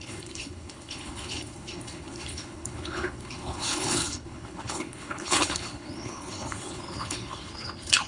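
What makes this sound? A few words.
cutlery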